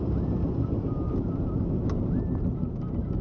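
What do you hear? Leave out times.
GAZ M-20 Pobeda driving at steady speed, heard from inside the car: a dense, even road and drivetrain drone with several steady low hums. It is the rear axle's cyclic, speed-linked noise, which persists even when coasting.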